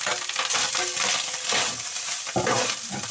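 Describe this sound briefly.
Cooked rice hitting hot oil in a kadhai and sizzling as it is fried, with a spoon stirring and scraping against the pan in many short clicks.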